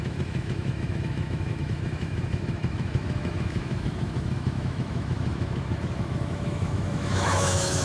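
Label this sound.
road traffic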